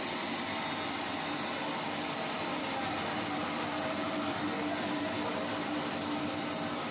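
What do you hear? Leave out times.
HDPE pipe extrusion line running: a steady mechanical whir of its electric motors, gearbox and blower, with a steady low hum and a thin high whine over it.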